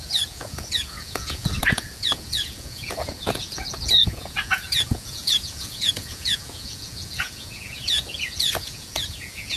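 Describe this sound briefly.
Birds calling: many short, high chirps repeated all through.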